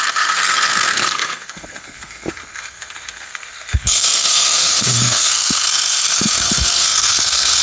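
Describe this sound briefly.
Battery-powered Thomas & Friends toy engines straining against each other on plastic track.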